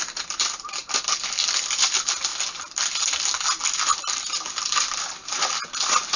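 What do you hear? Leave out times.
Wrapper of a Panini Absolute Football trading-card pack being torn open and crinkled.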